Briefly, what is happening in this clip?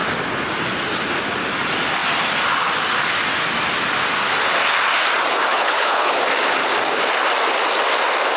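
ATR 42-300 twin turboprop, with Pratt & Whitney PW120 engines, approaching and landing. The engine and propeller noise grows louder as the aircraft comes close.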